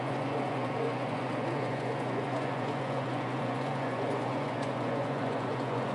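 Fried rice cooking in a wide pan on the stove as it is stirred and tossed with a wooden spatula: a steady, even noise with a few faint clicks, over a constant low hum.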